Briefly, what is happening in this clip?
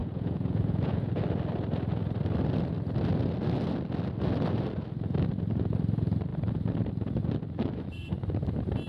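Royal Enfield Bullet motorcycle running at riding speed, its single-cylinder engine under a steady rush of wind on the microphone.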